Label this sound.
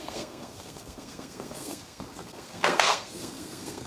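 mallet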